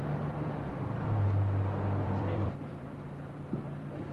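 A steady low mechanical hum over outdoor street noise, like an engine running nearby. A deeper, louder drone swells about a second in and cuts off abruptly, and a single knock comes near the end.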